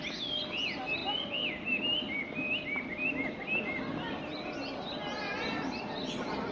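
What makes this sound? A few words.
animal calls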